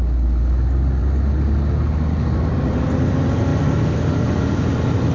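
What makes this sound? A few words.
snowmobile engine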